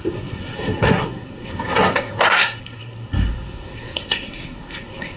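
Knocks and clicks of an electric toothbrush and its brush head being handled at a bathroom counter, with a dull thump about halfway through and a few small clicks after it. The toothbrush motor is not running.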